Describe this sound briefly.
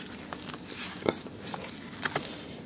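A trowel scraping and smearing wet cement mortar onto brickwork in short, irregular strokes.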